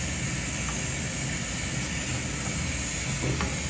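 Steady hiss of food cooking on the stove over a low steady hum, with a few faint clicks.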